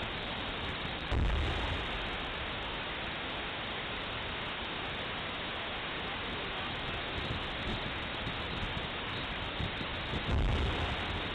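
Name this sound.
tank gun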